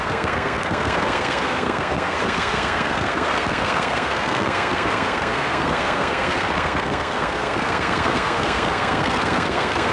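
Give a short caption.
Loud, steady rushing wind and road noise of a car travelling along a paved highway.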